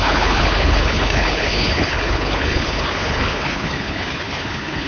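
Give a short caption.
Diesel passenger railcar train pulling away.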